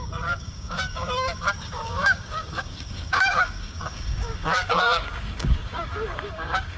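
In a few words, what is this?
goose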